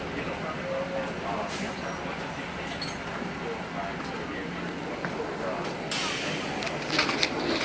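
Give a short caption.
Interior of a moving city bus.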